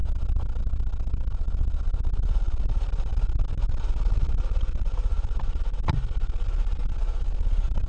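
Small engine of a homemade mini buggy running steadily under way on a dirt track, with a sharp knock about five and a half seconds in.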